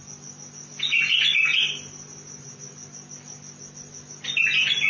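White-eared bulbul singing two short warbled phrases, each about a second long and about three seconds apart, over a steady high-pitched buzz.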